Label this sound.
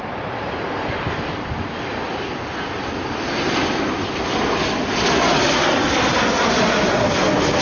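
jet airliner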